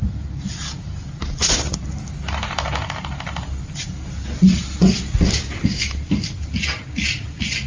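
Maine Coon kitten's claws clicking on a tiled floor as it walks: a quick string of light ticks from about four and a half seconds in, after a brief rustle.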